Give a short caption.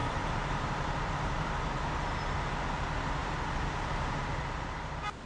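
Steady low hum of an idling coach bus's diesel engine.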